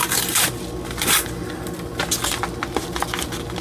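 A padded paper mailer being torn open: a sharp tear about half a second in, another just after a second, then lighter crinkling of the paper.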